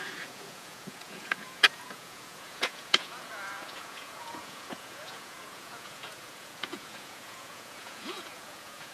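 Kitchen knives cutting raw pork and pumpkin on a plastic chopping board: about half a dozen sharp, irregularly spaced knocks of the blade striking the board.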